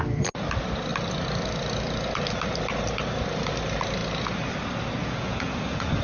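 A loud click about half a second in, then a dozen or so short, sharp clicks at irregular intervals over a steady background hiss.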